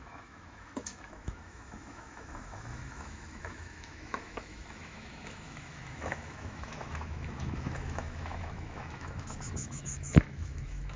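A cat eating wet food, with small wet clicks and smacks of chewing and licking. A low background rumble builds in the second half, and a sharp click comes near the end.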